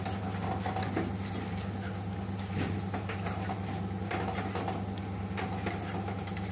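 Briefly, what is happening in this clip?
A metal spoon stirring and scraping against a metal pan as curry base gravy cooks, sizzling and coming to a bubble, with many short clicks of spoon on pan.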